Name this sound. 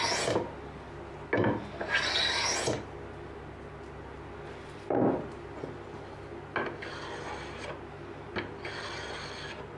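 wood rasping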